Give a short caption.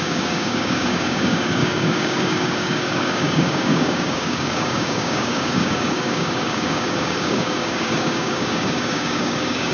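Boat engine running steadily as the boat moves along the river, with a faint steady hum over the noise of its running.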